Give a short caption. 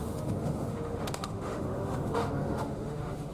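Cabin sound of a Mercedes-Benz OH1526 coach on the move: a steady low drone of the rear-mounted diesel engine mixed with road and tyre noise, with small knocks and rattles from the body.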